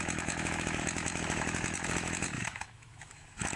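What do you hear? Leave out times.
Small Maruyama brush-cutter engine running.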